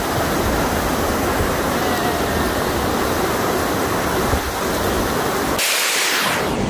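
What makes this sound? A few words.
stream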